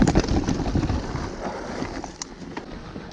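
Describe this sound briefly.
Mountain bike riding fast down a dirt singletrack: tyres rumbling over the dirt and the bike rattling, with sharp knocks from bumps.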